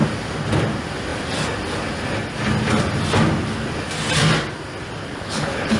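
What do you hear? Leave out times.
Stainless steel side panel of a Stoelting soft-serve ice cream machine knocking and clanking against the cabinet again and again as it is worked into place, over the steady hum of the running machine.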